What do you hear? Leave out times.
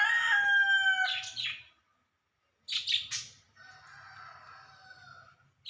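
Small caged parrots chirping in short high bursts, with a rooster crowing several times, its long falling calls the loudest sounds.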